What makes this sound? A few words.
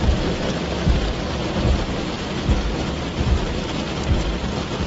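rain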